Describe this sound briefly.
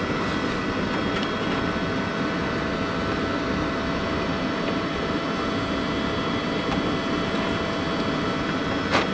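Cheap flux-core wire welder running with a steady hum.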